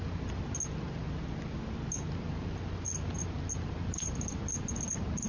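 Sharp little clicks of a cat's teeth and mouth knocking on a thin black wand stick as he chews and rubs his face on it, a few scattered clicks at first, then a quick run of them over the last second and a half.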